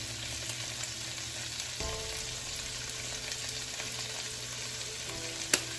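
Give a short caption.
Sausage links and diced bell pepper, tomato and celery sizzling steadily in a frying pan.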